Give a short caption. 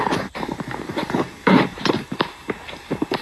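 Irregular clicks, knocks and rubbing from a phone being handled and set back in place.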